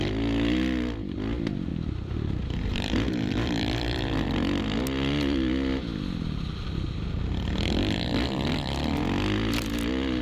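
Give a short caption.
Motocross bike engine revving hard and falling back over and over as the rider accelerates, shifts and brakes, heard from a helmet-mounted camera with scattered clatter and knocks over the top.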